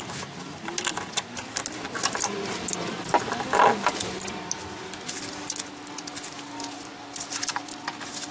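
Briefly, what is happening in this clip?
Small metal parts clicking and clinking in irregular taps as a moped engine's ignition stator plate and its screws are handled and fitted onto the crankcase.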